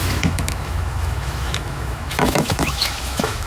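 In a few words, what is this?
soil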